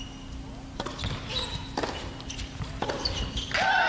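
A tennis point on an indoor hard court: a handful of sharp racket strikes and ball bounces, roughly a second apart, in a quiet hall. Near the end a crowd starts cheering.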